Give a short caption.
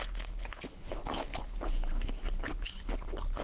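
Close-miked crackling and crunching of whole marinated shrimp being peeled by hand and bitten and chewed, with a thick stream of small clicks and snaps from the shells.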